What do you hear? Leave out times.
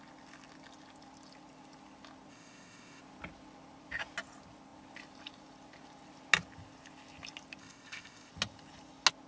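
Metal spoon clinking against a stainless steel pot in a quick run as kimchi is scooped in.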